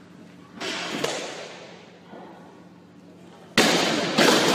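Heavy barbell loaded with 210 kg of plates clanking and rattling as it moves on the lifter's shoulders. A sudden loud clatter comes about three and a half seconds in, a second one half a second later, and it fades slowly.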